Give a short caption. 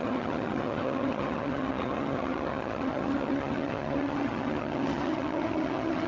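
Metro train of the 81-540.2/541.2 type pulling away.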